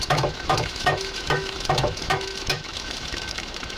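Stuffed pizza dough deep-frying in hot oil in an enamel pan: a loud, dense crackling sizzle full of tiny pops.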